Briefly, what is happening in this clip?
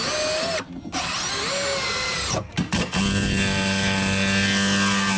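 Cordless power tool spinning a bolt on the truck's underside in several trigger pulls: a few short bursts.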